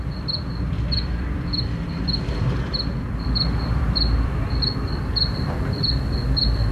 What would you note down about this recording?
This take was made from inside the house, through the window. Crickets, voices, cars and a violin heard from about 40 meters.